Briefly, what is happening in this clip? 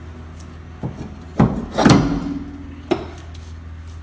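Sharp metal knocks and clanks from tools and a Honda Civic's rear trailing arm and drum brake assembly as it is worked loose and lifted off.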